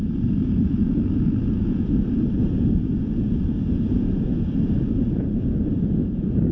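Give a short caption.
Off-road motorcycle engine running under throttle on the move, with heavy wind buffeting on the microphone; the sound stays loud and steady.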